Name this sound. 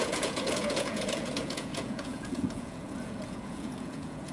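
applause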